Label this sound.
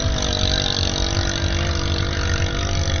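boat engine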